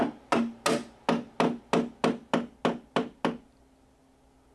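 Hammer blows in a quick, even run of about a dozen strikes, roughly three a second, each ringing briefly, stopping about three and a half seconds in: knocking out the punch-out in the bottom of a steel breaker panel.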